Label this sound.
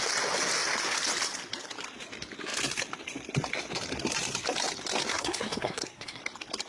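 splashing water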